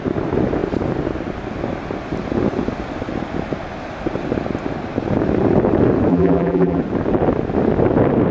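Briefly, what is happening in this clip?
Sea wind buffeting the microphone in gusts, over the wash of North Sea surf.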